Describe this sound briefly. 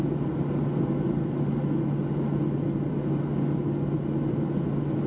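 Jet airliner cabin noise while taxiing: the engines running at low taxi power make a steady drone with a low hum.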